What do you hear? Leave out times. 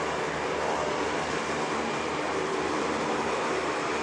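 A light propeller plane's engine running at high power for a takeoff run.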